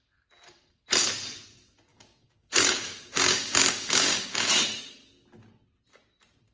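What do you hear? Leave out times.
Cordless power tool on a swivel socket run in several short bursts, backing out the 14 mm differential mounting bolts on an ATV rear end.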